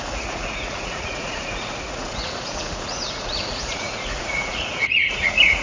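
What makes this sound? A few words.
birds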